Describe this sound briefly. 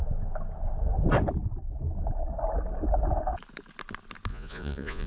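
Water heard from a camera at the surface.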